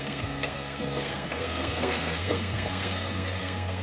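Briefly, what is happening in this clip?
Soaked rice sizzling as it fries in hot oil in a pressure cooker pot, stirred and scraped against the metal with a wooden spatula.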